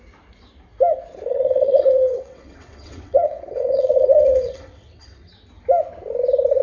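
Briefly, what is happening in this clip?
Diamond dove cooing.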